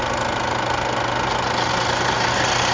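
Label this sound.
machine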